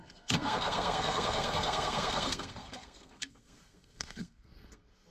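Ford Transit 2.5 diesel engine being cranked on the starter for about two seconds, then falling away. The fuel system is drawing air, which makes the engine start and then stall.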